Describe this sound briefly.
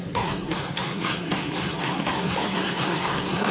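Wire balloon whisk beating a thick butter, sugar and egg batter in a ceramic bowl, its wires clicking and scraping against the bowl.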